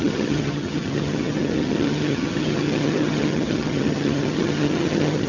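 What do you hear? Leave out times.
Steady running noise of a German n-Wagen (Silberling) passenger coach at speed, with wheels rolling on the rails, in a regional train hauled by a Class 185 electric locomotive.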